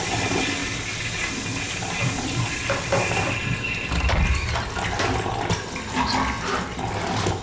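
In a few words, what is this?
water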